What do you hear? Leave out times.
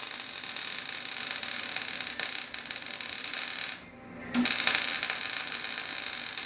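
Electric arc welding on steel: the arc's steady crackling hiss.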